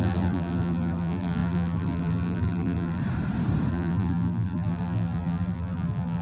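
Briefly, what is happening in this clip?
Airbus A321 jet engines at takeoff power as the airliner starts its takeoff roll.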